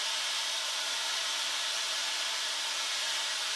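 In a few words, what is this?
air blower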